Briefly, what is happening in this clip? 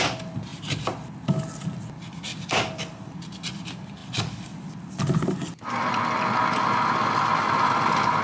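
Knife trimming lemons on a plastic cutting board, a run of scattered clicks and knocks.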